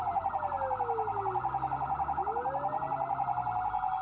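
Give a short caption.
Fire truck siren wailing.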